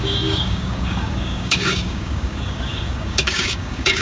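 Metal spatula scraping and clanking against a large iron wok as noodles are stir-fried: one sharp stroke just before the middle and a quick cluster near the end. Steady street traffic rumble runs underneath.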